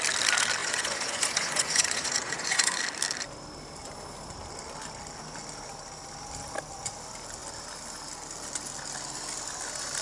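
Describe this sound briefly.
Scratch-built 16 mm scale model locomotive, an electric gearhead motor driving its axles through crossed helical gears, hauling a string of wooden skip wagons on 32 mm gauge garden track. The gear drive and the small wheels on the rails make a busy clicking rattle, loudest as the wagons pass close.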